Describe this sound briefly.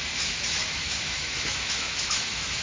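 Outdoor background noise: a low, uneven rumble, with a few faint sharp clicks scattered through it.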